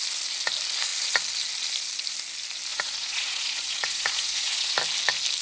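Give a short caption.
Battered cod pieces sizzling in hot oil in a stainless steel wok.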